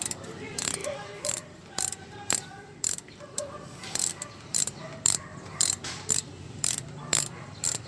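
Ratchet wrench clicking in short bursts about twice a second, its pawl ticking on each back-swing as a bolt on the motorcycle's kickstarter is turned.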